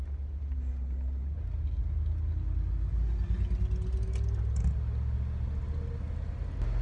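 1991 Chevy C3500's 305 V8 engine pulling the truck under acceleration, heard from inside the cab: a low, steady rumble with a faint tone that slowly rises in pitch over the middle of the stretch, then a short dip and a new, steadier note near the end.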